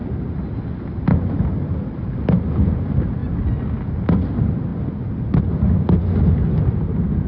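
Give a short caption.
Aerial firework shells bursting overhead.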